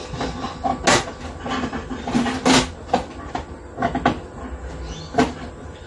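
A screwdriver and hands working on the plastic back panel of a flat-screen TV: a series of sharp clicks and knocks, the three loudest about a second and a half apart in the first half, then lighter taps.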